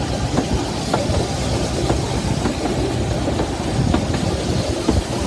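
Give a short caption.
Narrow-gauge light-railway train running along the line, heard from a carriage window: a steady rumble of wheels on track, with frequent clicks and knocks from the rail joints.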